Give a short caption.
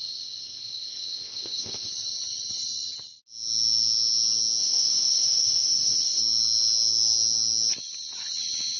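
Dense chorus of field crickets calling, a steady high-pitched trill.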